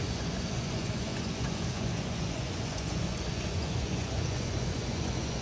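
Bottle labeling machine and its conveyor running steadily: a continuous, even mechanical noise with a few faint ticks.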